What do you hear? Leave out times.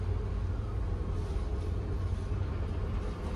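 Transit bus under way, heard from inside its passenger cabin: a steady low engine and road rumble, with a few faint clicks over it.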